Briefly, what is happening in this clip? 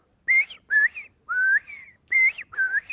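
A man whistling by mouth an imitation of the northern bobwhite quail's koi-lee covey call: quick short whistles, mostly in pairs, each sliding upward. It is the call of a quail covey waking up.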